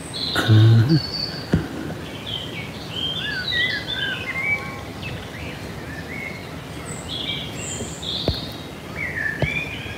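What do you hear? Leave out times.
Several songbirds singing faintly, in short chirps and warbled phrases.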